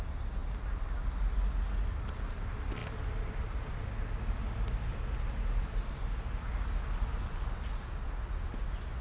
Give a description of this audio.
soundmap: köln/ nrw, friedenspark morgens, gehweg sued, project: social ambiences/ listen to the people - in & outdoor nearfield recordings